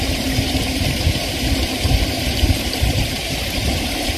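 Water flowing through a small tidal sluice gate: a steady, even rush with an uneven low rumble underneath.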